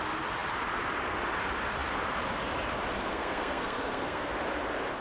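Airbus A350-900's Rolls-Royce Trent XWB jet engines giving a steady, loud roar as the airliner rolls out along the runway just after landing. The sound cuts off abruptly near the end.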